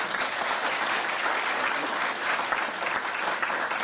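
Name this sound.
audience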